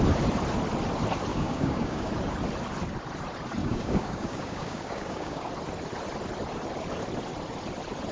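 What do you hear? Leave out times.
Sea waves breaking and washing over flat rock ledges.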